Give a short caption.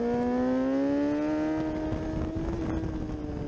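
Kawasaki ZX-10R's inline-four engine at high revs through a run of curves, its note climbing under throttle and dropping at each shift or roll-off, with wind rush on the tail-mounted camera.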